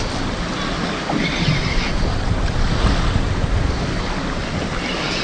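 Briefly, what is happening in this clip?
Wind buffeting the microphone and water lapping against a small boat's hull, with a few soft knocks of handling.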